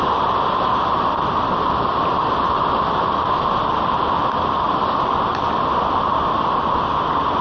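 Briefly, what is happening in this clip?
Steady rushing of a stream in a rocky gorge, with a few faint clicks of stones underfoot.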